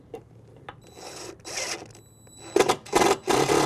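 Cordless drill running against the trailer's side: a quieter run of about a second with a faint high motor whine, then three short, louder bursts near the end.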